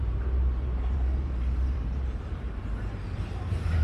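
Steady low rumble of a vaporetto's engine underway, with water and wind noise over it. The rumble swells briefly about three and a half seconds in, then eases.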